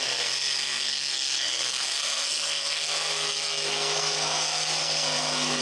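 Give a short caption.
Vintage drag car's engine revving hard and held at high revs through a burnout, with the rear tyres spinning and screeching.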